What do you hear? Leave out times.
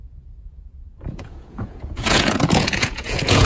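Car engine and road noise heard from inside the cabin while driving.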